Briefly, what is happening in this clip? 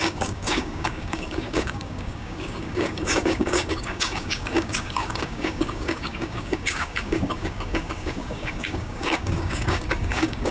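A person eating: wet chewing and lip-smacking of blistered green peppers, braised pork rib and rice, with many short sharp clicks throughout.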